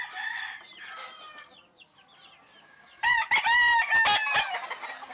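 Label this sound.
chicken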